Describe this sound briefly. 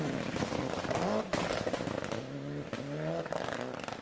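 Mitsubishi Lancer Evolution rally car's turbocharged four-cylinder engine revving hard through a corner, its pitch climbing in repeated surges, with sharp cracks and pops from the exhaust.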